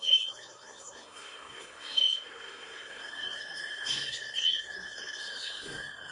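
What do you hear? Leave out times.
Caged finches chirping.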